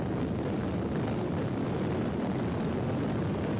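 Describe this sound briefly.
Picklefork race boat's engine running hard at speed.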